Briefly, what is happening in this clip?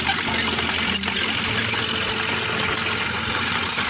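Doosan DX35 mini excavator's diesel engine running steadily.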